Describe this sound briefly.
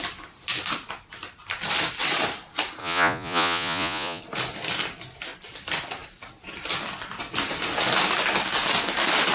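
Crinkling and rustling of a yellow padded paper mailer being handled and opened, a dense run of irregular crackles.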